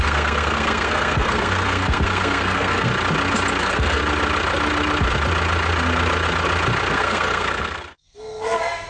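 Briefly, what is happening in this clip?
A machine running steadily with a hiss and a high whine, with scattered sharp clicks.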